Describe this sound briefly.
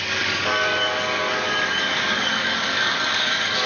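Amtrak passenger train rolling past at speed, its wheels clattering on the rails.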